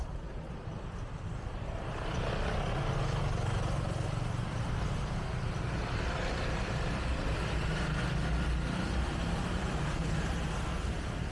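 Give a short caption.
Street traffic noise.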